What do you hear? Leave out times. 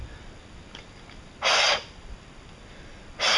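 Hand handling of a cordless angle grinder and its accessories, the grinder not running: two sharp clicks.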